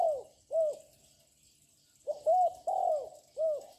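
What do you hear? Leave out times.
Young spotted dove cooing loudly and continuously.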